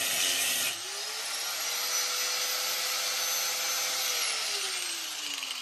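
Handheld grinder with an abrasive cut-off wheel cutting through metal knife-guard stock; the cut finishes about half a second in. The wheel then runs free with a steady whine and spins down, its pitch falling slowly near the end.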